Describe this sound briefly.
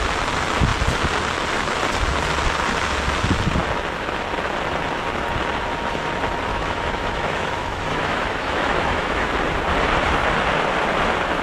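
Heavy rain falling steadily, a dense even hiss of downpour.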